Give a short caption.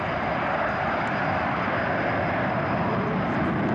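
F-22 Raptor's twin Pratt & Whitney F119 afterburning turbofans, a loud continuous jet roar as the fighter manoeuvres with afterburners lit.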